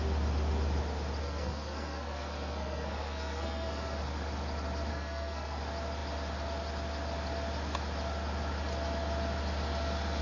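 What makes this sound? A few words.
diesel locomotive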